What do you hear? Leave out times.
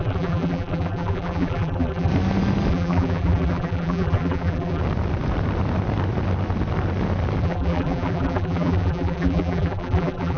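DJI Phantom 2 quadcopter's brushless motors and propellers, a steady droning hum heard from the camera slung beneath it, with wind noise on the microphone.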